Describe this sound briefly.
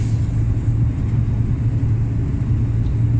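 Volvo FH460's 13-litre straight-six diesel engine running steadily under way, a low drone heard from inside the cab along with road noise.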